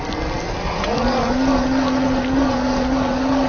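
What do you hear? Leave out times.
Small electric motor and gear drivetrain of a 1/12-scale RC crawler whining at a steady pitch as it drives.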